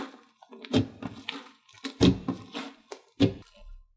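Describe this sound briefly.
Hands squishing, folding and stretching a slushy, clicky slime mixed with instant snow, making irregular crunchy crackles, clicks and squelches.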